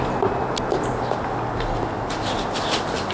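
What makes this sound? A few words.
golf disc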